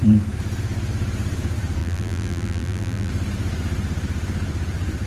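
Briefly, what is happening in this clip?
A steady low rumble, with two brief, louder low tones.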